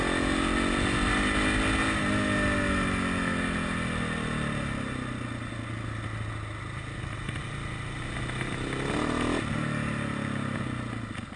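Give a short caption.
KTM 690 SMC supermoto's single-cylinder engine under way through a series of corners, its pitch repeatedly falling off and climbing again as the rider eases off and accelerates, with a few sharp jumps in revs.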